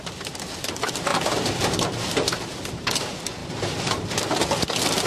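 Heavy rain from a thunderstorm downburst pelting a vehicle's roof and windows: a dense patter with sharper individual hits, getting louder over the few seconds.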